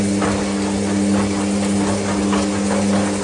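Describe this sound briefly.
Hoover Dynamic Next DXA 48W3 washing machine on its wash tumble.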